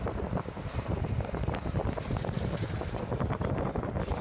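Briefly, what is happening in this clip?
Wind buffeting and crackling on the microphone over steady street traffic noise, with minibuses passing close by.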